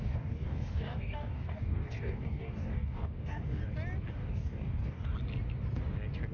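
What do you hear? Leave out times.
Steady low rumble of a Shinkansen bullet train running, heard from inside the passenger cabin, with indistinct voices over it.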